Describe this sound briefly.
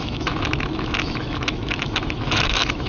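Dashcam audio from inside a moving car: loud, steady road and wind rumble, thick with clicks and rattles.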